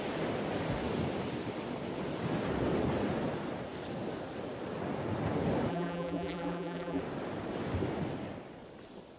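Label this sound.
ambience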